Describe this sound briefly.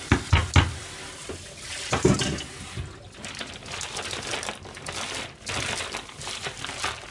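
Newspaper rustling and crinkling as kitchen scraps are wrapped up in it.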